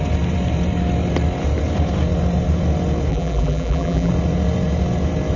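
Steady, low mechanical hum of running machinery, with a faint steady whine above it.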